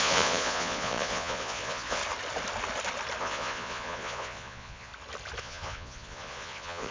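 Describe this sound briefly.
Two dogs splashing through a shallow river as they wade and swim out after a floating retrieve, with water rushing and gurgling around them.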